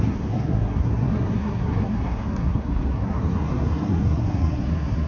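City street traffic noise: a steady rumble of passing road vehicles.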